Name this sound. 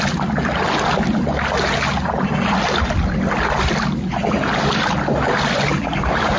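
wading footsteps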